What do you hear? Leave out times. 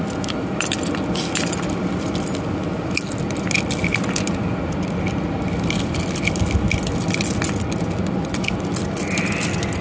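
Sharp clicks and clinks of mussel shells knocking and scraping together as fingers handle a clump of wild mussels on a rock, over a steady low background rush.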